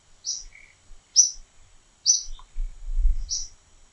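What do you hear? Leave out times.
A bird chirping over and over.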